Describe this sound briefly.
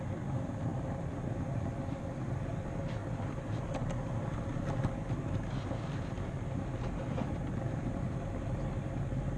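HO scale model train running on the track, heard from the camera car riding on it: a steady rumble of wheels on rail with the hum of the locomotive's motor.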